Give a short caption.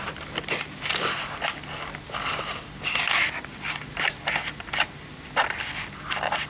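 Irregular rustling and scraping with scattered sharp clicks, the handling noise of a camera held close in a small room, over a faint steady low hum.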